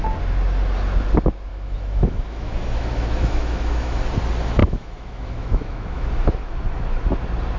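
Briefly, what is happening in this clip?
Car cabin noise while towing a caravan: a steady low rumble from the engine and tyres, with occasional sharp knocks and clicks as the car rolls over the road.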